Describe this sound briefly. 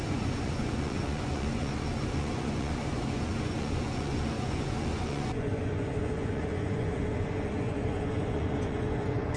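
Combine harvester running, heard from inside the cab while its unloading auger empties corn into a grain cart: a steady low mechanical drone.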